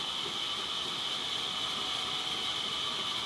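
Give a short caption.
Large band saw running and ripping a slab of banyan wood.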